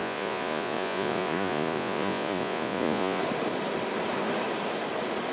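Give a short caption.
Coal hopper cars of a freight train rolling past on curving track: a steady, continuous noise of steel wheels running on rail, with wheel clicks over the joints.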